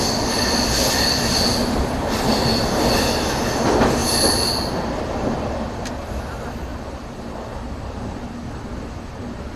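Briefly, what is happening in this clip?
Passenger train running through a tunnel.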